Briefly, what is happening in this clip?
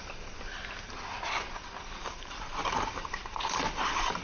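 Cardboard smartphone retail boxes being handled and opened by hand: scattered taps, knocks and the rub of card on card.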